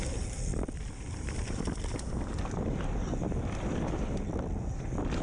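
Wind buffeting the camera microphone while a mountain bike's tyres roll fast over a dirt trail, with short knocks and rattles from the bike over bumps, one loud one about half a second in.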